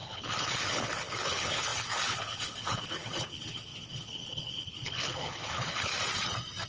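Two spells of rustling noise, one about half a second in and one about five seconds in, over a steady high drone of insects.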